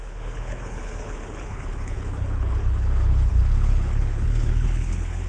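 Wind buffeting the microphone in an uneven low rumble that swells toward the middle, over the steady rush of a flood-swollen creek.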